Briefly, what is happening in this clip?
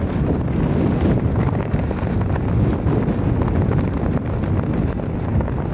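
Steady wind noise on the microphone out on the open water, a low rushing that stays even throughout.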